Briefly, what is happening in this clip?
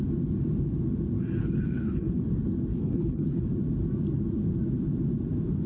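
Steady loud cabin drone of a jet airliner in flight, engine and airflow noise heard through the fuselage beside the wing, with the plane climbing away from the ground.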